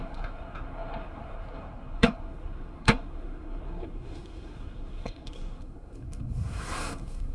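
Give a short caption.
A handful of sharp knocks of a hard object striking debris.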